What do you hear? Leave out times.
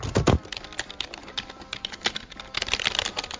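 Fast typing on a laptop keyboard: a rapid, uneven run of key clicks.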